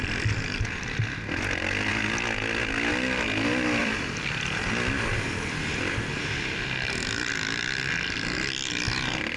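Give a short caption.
Motocross bike's engine, heard from on board, revving hard and easing off over and over through shifts and corners as it races around the track. Rushing air runs underneath, with scattered sharp knocks.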